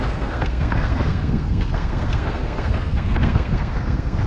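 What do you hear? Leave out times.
Wind buffeting the microphone of an action camera on a downhill mountain bike descending a dirt forest trail, over the rumble of tyres on dirt and roots, with scattered clicks and knocks of the bike rattling over bumps.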